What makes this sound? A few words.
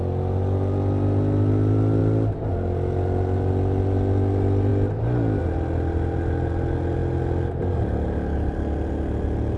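motorcycle engine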